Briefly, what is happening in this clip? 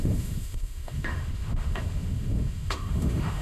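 Wooden spoon stirring sliced onions, garlic and oregano sizzling in a cast iron Dutch oven, with several sharp knocks and scrapes of the spoon against the pot over a steady low rumble.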